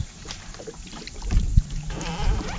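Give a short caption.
Small waves lapping and slapping irregularly against the hull of a bass boat.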